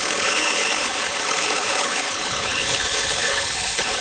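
Small battery-powered mini chainsaw running at a steady pitch as it cuts through a thin wooden log.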